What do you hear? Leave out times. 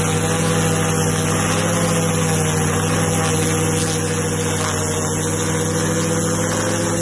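Small gas engine of a handheld lawn edger held at full throttle, a steady high drone whose pitch wavers slightly as the head cuts along a concrete curb.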